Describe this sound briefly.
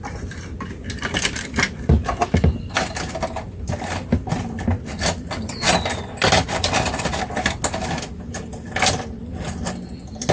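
Small hand tools clinking and clattering while being rummaged through for a sculpting tool.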